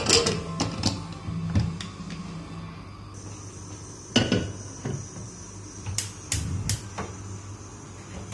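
Metal clatter and clicks of a pressure cooker lid being fitted and locked shut, then scattered clanks of cookware on a gas hob, with three sharp clicks close together past the middle.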